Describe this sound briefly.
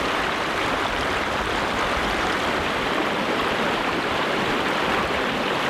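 Shallow water rushing steadily over rocks and pebbles, an even, unbroken splashing rush.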